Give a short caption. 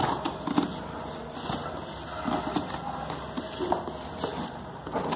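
A cardboard shipping box being cut open and its flaps pulled back: irregular scraping, tearing and rustling of cardboard and packing tape, with short sharp clicks and crackles.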